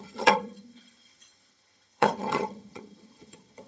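Metal clinks and clatter as a garbage disposal's metal mounting ring is handled and fitted against the sink flange's mounting assembly. A sharp knock about half a second in rings briefly, and another burst of clatter starts suddenly about two seconds in.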